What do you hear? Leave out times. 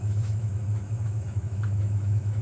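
A steady low hum runs throughout, with a few faint clicks and rustles from paper being slid under a 3D printer's nozzle while the bed is levelled by hand.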